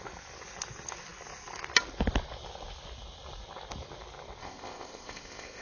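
A few dull knocks and sharp clicks of things being handled, the loudest a little over one and a half seconds in, over a faint steady background.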